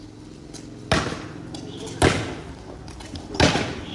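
A volleyball being struck back and forth with giant oversized badminton rackets in a rally: three sharp hollow whacks about a second apart, each with a brief ring.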